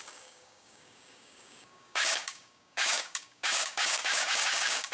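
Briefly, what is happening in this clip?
Airsoft M4-style rifle firing: two single shots.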